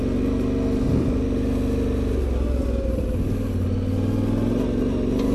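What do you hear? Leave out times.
Yamaha Ténéré 700's parallel-twin engine running at low revs off-road, its note rising and falling with the throttle as the bike works through a small ditch.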